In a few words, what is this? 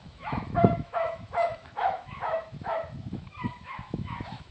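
dog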